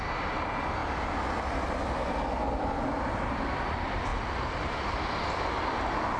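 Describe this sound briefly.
Boeing 757 jet engines running steadily as the airliner comes in on final approach to land.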